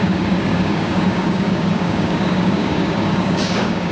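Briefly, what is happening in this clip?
Steady whirring and hum of a shrink-wrapping line running: a corner film sealer and its shrink tunnel with blower and conveyor.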